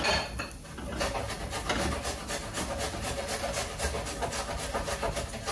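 A silicone spatula stirring and scraping chopped onion frying in oil in a stainless steel pan. There is a sharp knock on the pan just after the start, then a fast run of scratchy scraping strokes over a faint sizzle.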